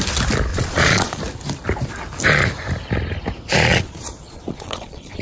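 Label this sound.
dog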